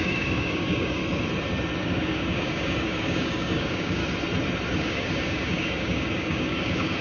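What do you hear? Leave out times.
Steady mechanical running noise of a label slitting and rewinding machine: an even hum and rumble with a faint high whine over it.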